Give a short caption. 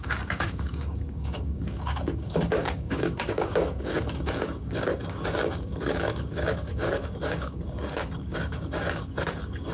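Close-up chewing and crunching of hard freezer frost: dense crackling crunches.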